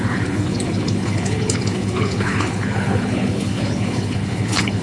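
Kittens lapping milk: a run of small, quick wet clicks over a steady low hum, with one sharper click near the end.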